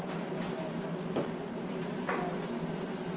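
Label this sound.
engine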